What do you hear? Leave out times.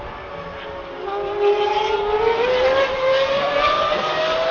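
Pagani Huayra R track cars' naturally aspirated V12 engines at full throttle.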